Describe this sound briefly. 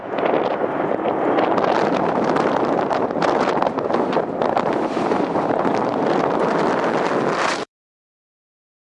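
Mitsubishi Regional Jet's Pratt & Whitney PW1200G geared turbofan engines on final approach and landing: a steady jet noise with low engine tones.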